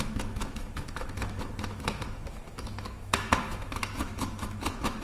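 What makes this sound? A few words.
switch board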